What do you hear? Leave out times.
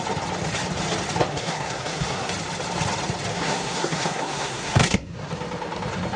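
Fireworks burning inside a Candy washing machine's drum: a continuous crackling hiss with a steady low rumble under it, broken by sharper bangs.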